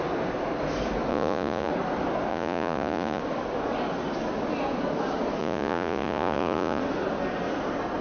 St Petersburg, Russia, Hermitage - People
9 August, 16:46